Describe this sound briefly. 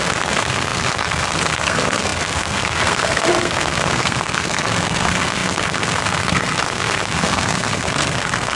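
Steady rain pattering, a dense even hiss made of many fine drop ticks. A few faint short pitched notes sound now and then over it.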